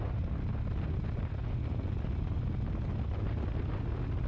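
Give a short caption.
Steady wind rush and rumble on the microphone of a motorcycle ride camera, with the motorcycle's engine running underneath at a constant speed.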